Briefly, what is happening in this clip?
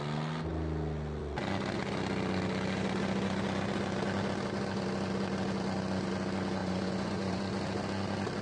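Diesel tractor engine revved hard.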